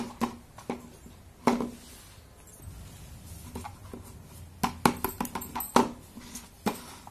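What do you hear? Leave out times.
Small hard plastic toy pieces clicking and knocking against each other and the tabletop as they are handled and fitted together, in irregular runs of sharp taps.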